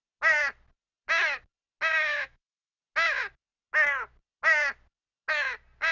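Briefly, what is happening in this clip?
Crow cawing over and over.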